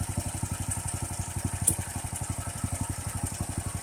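Duramax XP18HPE 18 hp single-cylinder engine on a chipper shredder, running unloaded with nothing being fed, giving a steady rapid exhaust beat of about twelve pulses a second.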